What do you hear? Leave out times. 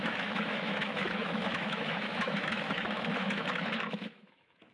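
Homemade bucket-type chicken plucker, a spinning plate with rubber plucking fingers, running with a steady motor hum.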